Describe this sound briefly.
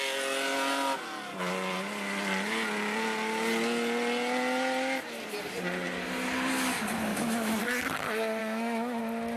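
Rally car engines accelerating hard on a gravel stage, revving up and changing gear several times, so the pitch climbs and drops back at each shift. Gravel is thrown up under the tyres.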